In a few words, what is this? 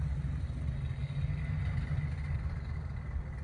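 paramotor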